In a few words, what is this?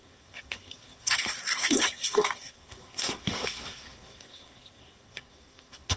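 fish splashing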